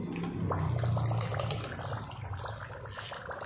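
Wind-up swimming bath toys paddling and splashing in a small pool of water, their clockwork motors whirring, while another toy is wound up, with quick clicking from about half a second in.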